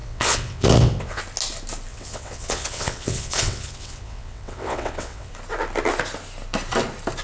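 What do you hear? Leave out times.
Hands handling small cardboard trading-card boxes and a foil card pack on a tabletop: a series of sharp knocks and clicks.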